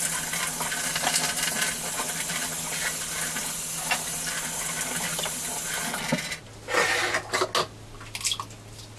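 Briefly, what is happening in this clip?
Handling clatter at a wall cupboard.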